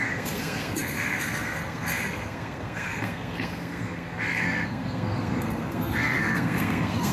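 Crows cawing: a dozen or so short caws, irregularly spaced, over a steady background hiss.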